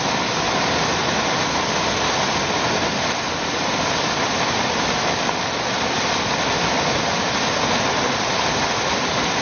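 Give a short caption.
Triberg waterfall's cascade pouring over rocks: a loud, steady rush of falling water.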